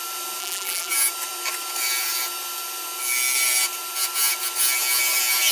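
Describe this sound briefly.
Wood lathe running with a turning tool cutting the spinning alligator juniper: a steady high motor whine under hissing, scraping cuts.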